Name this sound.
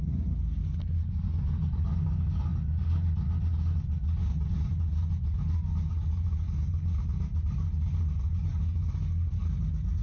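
car engine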